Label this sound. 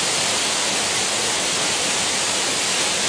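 waterfall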